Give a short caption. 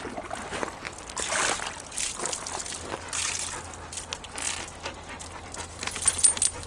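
A Doberman lapping and splashing water in a wheelbarrow.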